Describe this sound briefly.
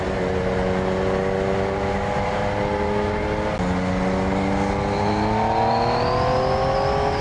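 Yamaha MT-09's three-cylinder engine under way.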